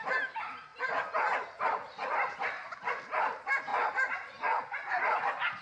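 A dog barking in a quick unbroken string, about three barks a second, as it runs an agility course.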